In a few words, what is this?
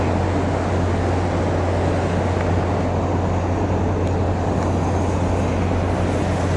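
rumble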